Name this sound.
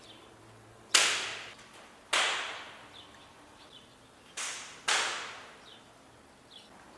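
bang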